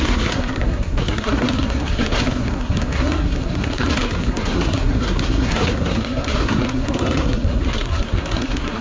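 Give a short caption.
Mountain bike rolling fast along a dirt singletrack: a steady run of tyre noise on dirt and leaves, with frequent small clicks and rattles from the bike over roots and rocks, and wind rumbling on the camera microphone.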